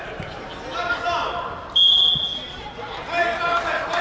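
A referee's whistle: one short, shrill blast about halfway through, stopping play as a player goes down, with players' and spectators' voices around it.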